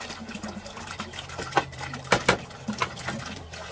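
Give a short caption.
Water splashing and sloshing.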